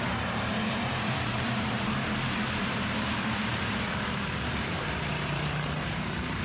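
Engines of several dirt-track race cars running at speed around the oval, a loud, steady drone of overlapping engine notes.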